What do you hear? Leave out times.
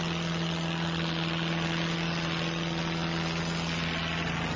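Diesel tractor engines running steadily and hard in a tochan tractor tug-of-war, pulling under load.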